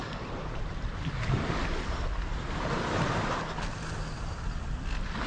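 Wind blowing over the microphone with a steady rumble, over small waves washing in the shallows.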